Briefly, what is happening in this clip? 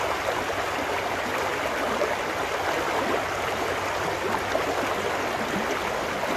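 Small trout stream running fast over rocks in a shallow riffle, a steady, even rush of water.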